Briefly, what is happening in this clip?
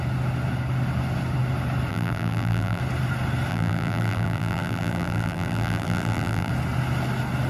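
Combine harvester running steadily while harvesting corn: an even, low engine drone.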